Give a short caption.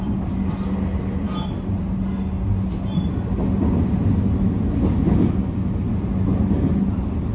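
Running sound inside a JR East GV-E400 series diesel-electric railcar in motion: a steady low drone over the rumble of wheels on the rails, with scattered rail-joint clicks.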